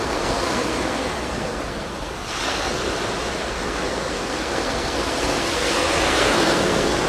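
Sea waves washing in, a steady rushing that swells about two and a half seconds in and again near the end.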